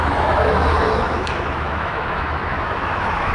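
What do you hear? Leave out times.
City street traffic heard from a moving bicycle: a steady wash of road noise.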